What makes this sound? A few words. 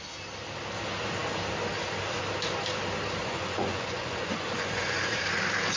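lathe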